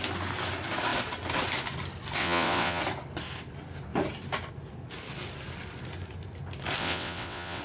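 Packing paper and plastic wrapping being crumpled and rustled by hand as a parcel is unwrapped, in irregular bursts, loudest about two seconds in.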